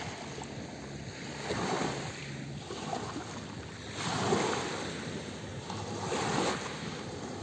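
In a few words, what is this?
sea waves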